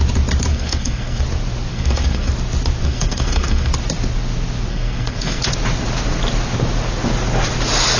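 Typing on a laptop keyboard: two quick runs of key clicks, then a single louder keystroke about five and a half seconds in as Enter runs the command. A short rush of noise comes near the end.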